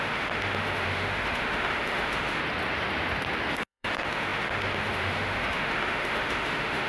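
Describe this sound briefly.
Steady rain falling, with scattered sharper drop sounds.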